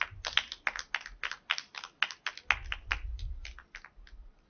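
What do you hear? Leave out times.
A small group clapping.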